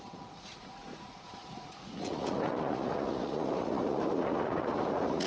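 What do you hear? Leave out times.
A train running past out of sight.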